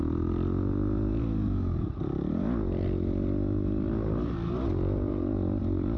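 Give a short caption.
Off-road enduro motorcycle engine revving up and down over and over as it is ridden hard through the test.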